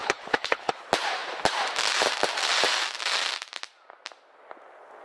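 A Nico 'Tornado Fire' 50-shot consumer firework battery firing: repeated sharp reports with dense crackling from the bursting crackle stars. It dies away about three and a half seconds in, when the battery is spent.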